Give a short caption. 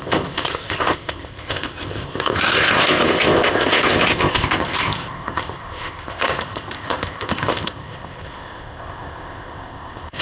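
Dry puppy kibble being scooped and crushed in a plastic zip-top bag: scattered crunchy clicks.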